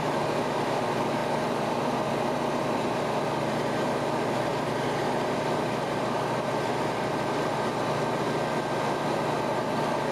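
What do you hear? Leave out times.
Ultralight aircraft's engine and propeller running steadily in cruise flight, with the steady rush of airflow, heard from inside the cockpit.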